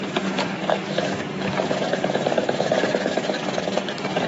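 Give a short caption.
Cotton cloth rubbed briskly back and forth over the leather of White's Semi-Dress boots while they are buffed after a wipe-down. The rubbing comes in rhythmic stretches with small clicks of handling, over a steady low hum.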